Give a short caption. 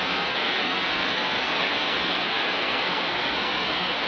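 A steady, even rushing hiss that does not change or break.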